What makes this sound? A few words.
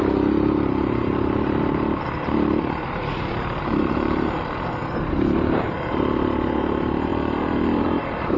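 vehicle engine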